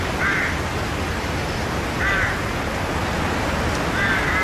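A bird calling: three short calls about two seconds apart, over a low steady background rumble.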